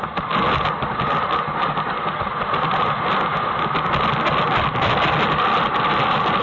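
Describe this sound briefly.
Boots shuffling and crunching in snow with a couple of louder bumps as a rider settles on a wooden sled.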